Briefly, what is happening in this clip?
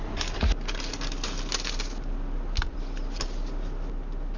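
Parchment paper and the butter's foil wrapper rustling and crinkling as sheets are slid between slices of a butter block with a knife, with light scraping and tapping on a wooden cutting board.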